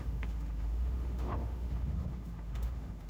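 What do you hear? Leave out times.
Land Rover LR4 driving slowly over rough trail: a low engine and drivetrain rumble with scattered knocks and clicks.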